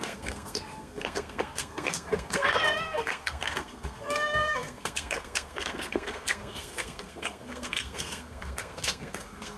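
Close-up eating noises of two people eating chicken pulao with their hands: lip-smacking, chewing and small wet clicks throughout. Two short high-pitched calls stand out, one about two and a half seconds in and a steadier one about four and a half seconds in.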